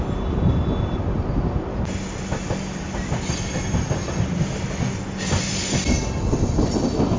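Passenger train coaches' wheels running over the rails at speed: a steady rumble with irregular clacks over joints and points. A high hiss joins about two seconds in.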